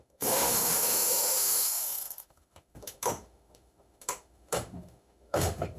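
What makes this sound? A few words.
power tool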